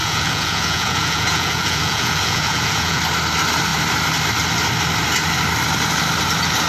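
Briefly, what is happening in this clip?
Mahindra Arjun combine harvester harvesting paddy: its diesel engine runs steadily under load with the cutting and threshing gear working, the sound growing gradually louder as the machine comes closer.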